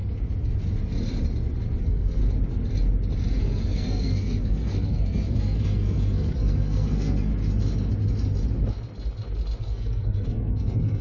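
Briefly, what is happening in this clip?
Steady low rumble of a ferry under way, its engines and the rush of wind and water heard from the open deck.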